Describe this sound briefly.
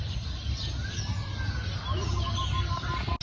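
Birds chirping and calling outdoors, over a fast pulsing high trill, a thin steady high whine and a low rumble.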